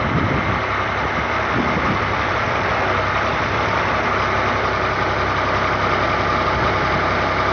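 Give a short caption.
Backhoe loader's diesel engine running steadily while the arm digs soil and swings it over to dump into a trolley.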